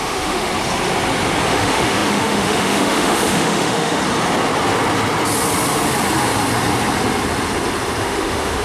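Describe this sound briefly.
Class 153 single-car diesel railcar running past on the line.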